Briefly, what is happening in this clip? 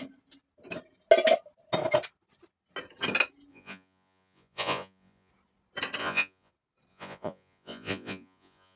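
Glasses, a glass bowl and stainless steel pots and lids clinking and knocking as they are lifted out of a dishwasher's wire racks, one item after another. A few clinks ring briefly.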